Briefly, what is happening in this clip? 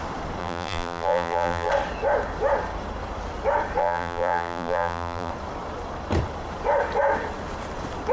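A dog barking in short bursts of two to five barks, repeated several times.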